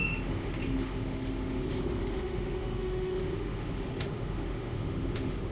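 Small fly-tying scissors snipping elk hair at the head of a fly: several faint, sharp snips spread out over a steady low hum.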